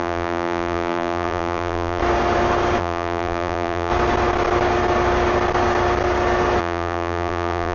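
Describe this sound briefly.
Volvo B7TL double-decker bus, with its 7-litre six-cylinder diesel, heard from inside the saloon while travelling at steady speed. There is a steady engine and road rumble with a held drivetrain whine.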